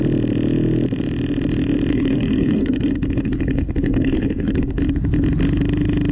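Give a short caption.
Yamaha XMAX 300 scooter's single-cylinder engine idling steadily while the scooter stands still.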